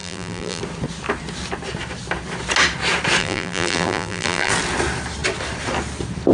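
Brushing strokes of a pink bristle pet brush through a cat's fur: soft, irregular rubbing and rustling scrapes, a few of them sharper. A light knock comes near the end as the cat shifts on the plastic tray.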